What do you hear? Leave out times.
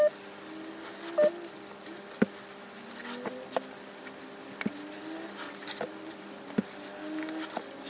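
Small clicks and taps of cotton fabric being handled, pressed with a mini iron and folded on a padded pressing board, over a steady low hum.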